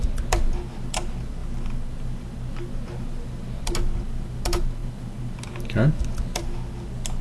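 A handful of sharp computer mouse clicks at irregular intervals, a second or more apart, over a low steady hum.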